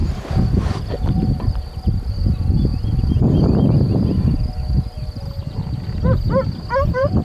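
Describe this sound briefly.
Wind gusting on the microphone.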